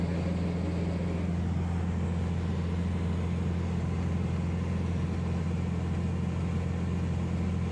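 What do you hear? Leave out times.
Light aircraft's piston engine and propeller droning steadily in flight, heard from inside the cockpit as a loud, unchanging low hum.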